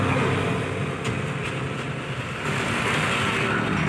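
An engine running steadily, a low hum that grows slightly louder toward the end, with a couple of faint knocks.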